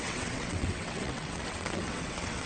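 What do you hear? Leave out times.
Heavy rain falling steadily, pattering on an umbrella overhead and splashing on wet pavement.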